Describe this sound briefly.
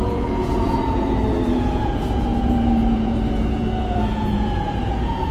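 Interior running sound of a Keikyu New 1000 series train with a Siemens GTO VVVF inverter: steady rumble of the wheels and the motors' whine in several thin tones that slowly fall in pitch as the train slows.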